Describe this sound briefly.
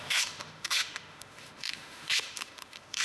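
About half a dozen sharp crackles and clicks, spread unevenly, as hands handle a homemade tool held together with tape.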